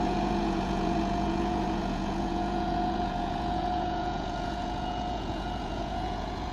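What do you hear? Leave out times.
Massey Ferguson 375 tractor's four-cylinder diesel engine running steadily under load while pulling a tine cultivator through the soil.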